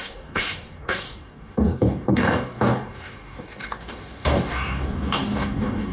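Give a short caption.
Metal utensils clinking and scraping.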